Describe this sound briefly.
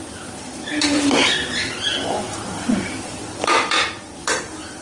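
A metal spoon stirring and fluffing cooked rice in an aluminium pressure cooker pot, clinking and scraping against the pot in irregular knocks.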